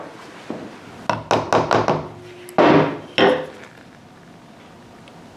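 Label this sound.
toothbrush scrubbing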